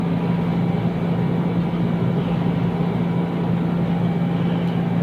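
Steady room noise: an even hiss with a low hum under it.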